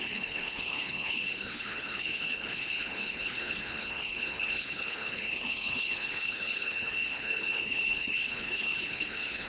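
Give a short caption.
Turbofan jet engine of an X-47B drone running at idle on deck.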